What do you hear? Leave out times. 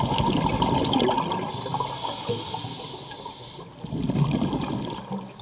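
Scuba diver breathing through a regulator underwater.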